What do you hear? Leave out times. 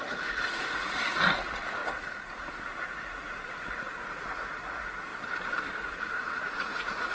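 Sur-Ron Light Bee X electric dirt bike riding along a rough desert dirt road: a steady high whine from the electric drive over wind and tyre noise.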